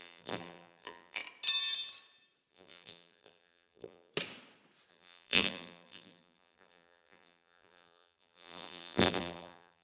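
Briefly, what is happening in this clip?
Hammer and pry work on the nailed lid of a long wooden shipping crate.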